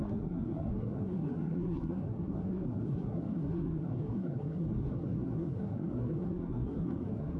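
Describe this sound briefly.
Cabin noise of an Airbus A330-343's Rolls-Royce Trent 700 turbofans at takeoff thrust: a steady, loud roar through the takeoff roll and liftoff.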